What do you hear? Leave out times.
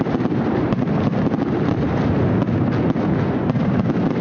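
Aerial fireworks display: a loud, continuous barrage of shell bursts and crackling, the bangs packed closely together without a pause.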